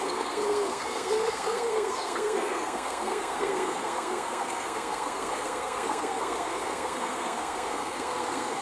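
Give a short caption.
Shallow river running over rocks, a steady rush of water.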